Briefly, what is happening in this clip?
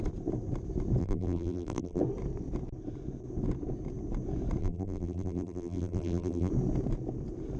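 Mountain bike being ridden on a dirt trail: a steady rumble of tyres and air with frequent sharp clicks and knocks from the bike over bumps.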